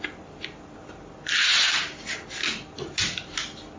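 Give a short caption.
Small magnetic balls clicking and snapping together as hands join them into a flat sheet: many sharp, irregular clicks.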